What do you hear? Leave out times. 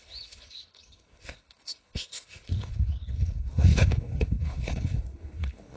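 A few faint bird chirps.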